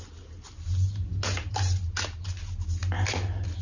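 A deck of oracle cards being handled and shuffled, with a few sharp card clicks and slaps over a low rumble.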